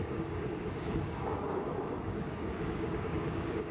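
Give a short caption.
Passenger train running along the track, heard from inside a third-class coach: a steady rumble of wheels and carriage with a constant drone underneath.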